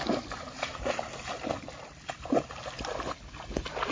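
Shallow river water splashing and sloshing irregularly as a person wades and runs through it with quick steps.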